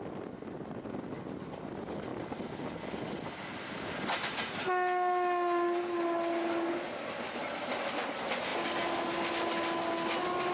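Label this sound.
train horn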